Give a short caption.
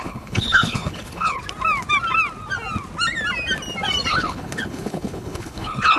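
A flock of gulls calling over one another at a feeding: many short, repeated calls overlapping in clusters.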